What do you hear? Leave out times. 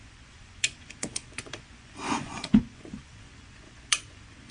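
Sparse sharp ticks and clicks over a faint low hum.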